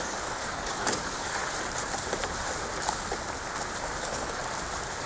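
Steady rush of water along a Hobie 17 catamaran's hulls under sail, with a few sharp ticks or slaps.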